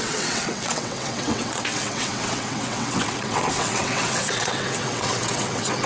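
Small stepper motors of a homemade CD-ROM-drive CNC router running, a steady low hum with a fainter higher whine, with scattered sharp clicks.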